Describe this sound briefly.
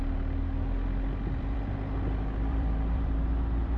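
Car travelling at expressway speed: steady tyre and road noise over a low rumble.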